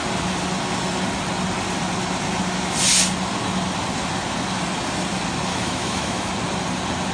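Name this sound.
fire truck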